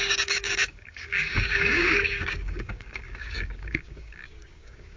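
Water rushing and splashing along the hull of a radio-controlled IOM sailboat, heard up close from a camera on its deck. The rush cuts off about a second in, returns briefly, then eases to lighter lapping with a few sharp knocks, over a steady hum in the first half.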